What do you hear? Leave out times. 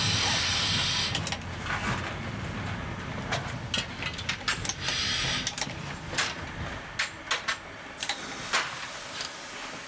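DR class 772 'Ferkeltaxe' railbus running on a branch line, heard from the cab: a low diesel and running-gear rumble with sharp clicks from the wheels and rails, and two short spells of hiss.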